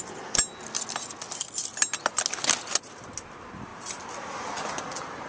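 A bunch of keys on a ring jangling and clinking as a key is worked in the motorhome's door lock, with a sharp click about half a second in and a quick run of clicks around two and a half seconds in.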